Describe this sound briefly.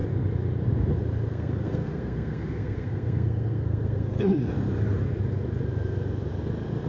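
Motorcycle engine running steadily while riding, its pitch and level shifting with the throttle, over road noise.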